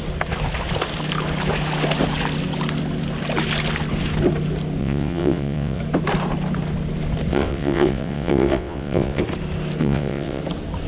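Kayak under way on a lake: a steady low hum with water washing along the hull. A handful of short sharp knocks and clicks come in the second half.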